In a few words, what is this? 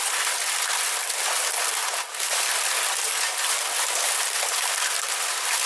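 ice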